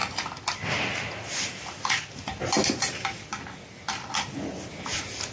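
Irregular light clicks and taps of a small plastic dumbbell toy as a parrot bites at it and knocks it about with its beak.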